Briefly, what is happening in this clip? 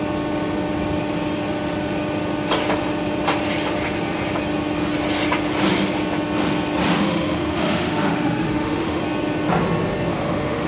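Hydraulic press brake's pump motor humming steadily, with metallic clanks and knocks as steel front sheet-support arms are slid and fitted along the machine's rail.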